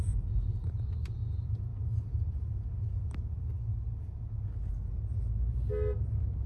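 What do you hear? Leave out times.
Steady low rumble of road and engine noise inside a moving car's cabin.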